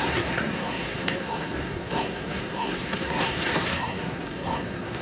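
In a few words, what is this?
patient monitor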